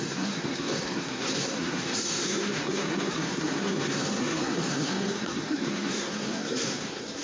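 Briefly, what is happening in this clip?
Freight train cars rolling past.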